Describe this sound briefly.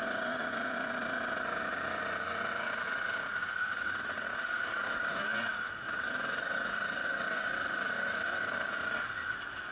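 Small off-road motorcycle engine running, heard close from a camera mounted on the bike, its revs rising and falling as it rides the track.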